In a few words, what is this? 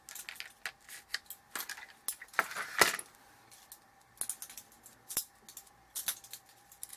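clattering objects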